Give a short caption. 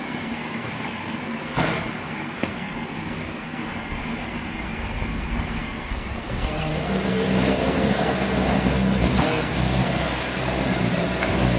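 K36 narrow-gauge 2-8-2 steam locomotive.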